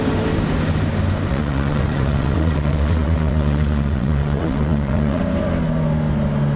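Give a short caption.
Classic Alfa Romeo Bertone coupe's engine heard from inside the cabin, pulling hard around a racing circuit.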